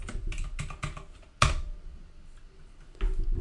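Keystrokes on a computer keyboard: a quick run of key clicks, then one sharper key press about one and a half seconds in. A short low hum follows near the end.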